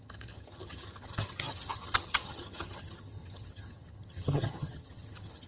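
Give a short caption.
Plastic shrink wrap around a bundle of comic books being slit with a utility knife and torn open.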